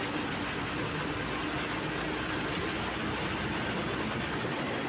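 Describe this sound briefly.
Steady road and engine noise heard from inside a moving road vehicle.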